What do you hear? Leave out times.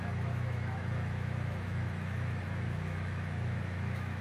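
Steady low mechanical hum of running machinery in a small equipment room.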